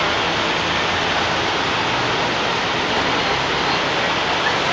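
Steady street noise with a low engine hum underneath.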